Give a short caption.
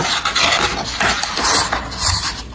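A page of a hardcover picture book being lifted and turned by hand: faint paper rustling and sliding, with a few sharper flicks.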